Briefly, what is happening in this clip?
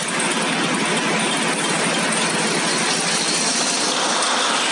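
Deutz 620 V12 engine running steadily with a loud, dense mechanical clatter.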